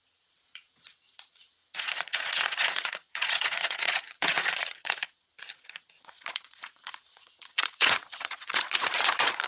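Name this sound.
metal parts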